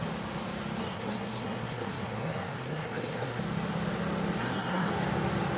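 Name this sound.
cricket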